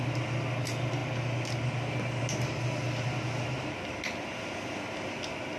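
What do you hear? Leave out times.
Small sharp clicks as a fingertip presses the display flex-cable connectors onto an iPhone 5s logic board, about five ticks spread out.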